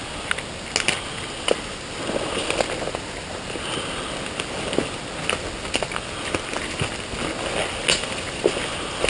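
Footsteps on dry leaf litter and brushing through small evergreens, with scattered twig snaps; one sharp snap near the end is the loudest.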